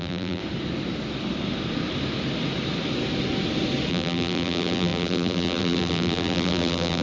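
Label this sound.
jet airliner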